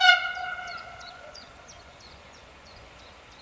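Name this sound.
train horn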